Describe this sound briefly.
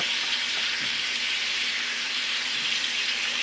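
Chicken, vegetables and mushrooms sizzling steadily in hot oil in a wok.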